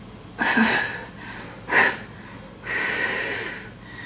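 A person blowing out breath in three quiet puffs, the last one the longest: breath blown out as in the color breath technique of blowing on wet paint to spread it across paper.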